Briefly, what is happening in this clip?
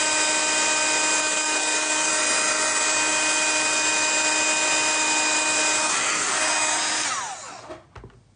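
Handheld embossing heat tool running steadily, blowing hot air to melt embossing powder on a stamped card.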